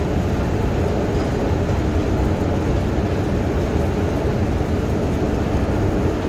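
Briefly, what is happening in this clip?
Steady low mechanical rumble and hum of a long escalator running down into a deep underground railway station, even in level throughout.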